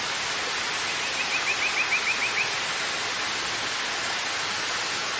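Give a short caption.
Waterfall rushing steadily.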